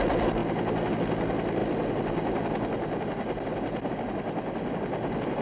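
UH-1 Huey helicopter running steadily in flight. A door gunner's machine-gun fire cuts off about half a second in.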